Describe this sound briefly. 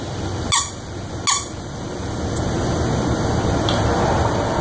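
Squeaker in a plush toy bone squeezed by a whippet's bite.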